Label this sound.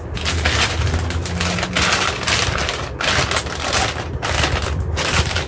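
plastic bag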